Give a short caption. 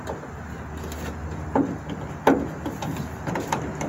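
Ratchet wrench working a tail light mounting bolt, making scattered sharp clicks and knocks.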